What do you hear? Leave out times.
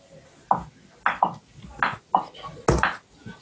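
A series of about a dozen sharp taps or knocks at irregular intervals, with faint background sounds between them.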